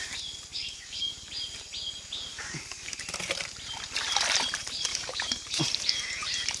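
Close rustling and crackling as hands knead and handle a wad of fish bait, loudest in the middle. Behind it, a high chirp repeats steadily about three times a second.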